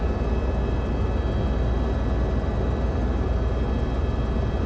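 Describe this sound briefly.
Helicopter in flight heard from inside the cabin: a loud, steady rotor and engine drone with a deep rumble and a thin, steady high whine above it.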